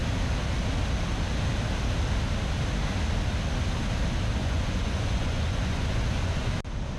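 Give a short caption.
Roar of Iguazu Falls: a loud, steady rush of falling water, heaviest in the low end.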